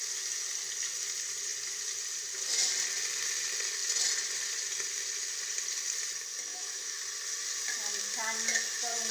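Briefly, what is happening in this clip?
Chopped vegetables sizzling in oil in an aluminium pressure cooker as a steel spoon stirs them.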